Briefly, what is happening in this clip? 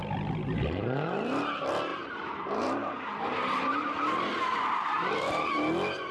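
A V8 muscle car spinning donuts.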